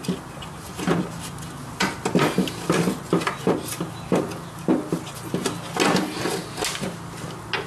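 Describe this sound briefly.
Irregular metal clinks and knocks as the loosened engine mounting bolts are worked out by hand from a rusted steel lawn mower deck.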